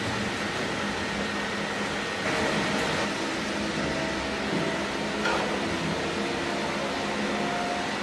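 Steady machine hum and rush of an aluminium melting furnace and its blowers, with a slight swell about two seconds in and faint knocks as the dross rakes work at the furnace door.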